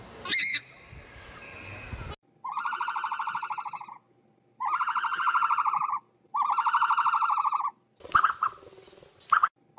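An animal calling. A short, shrill cry comes about half a second in, then a rapidly pulsing call of about a second and a half, repeated four times at even spacing, with a couple of sharp clicks before the last.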